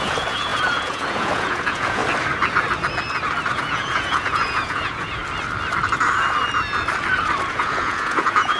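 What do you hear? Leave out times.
A dense flock of northern fulmars and Laysan albatrosses squabbling over food on the water.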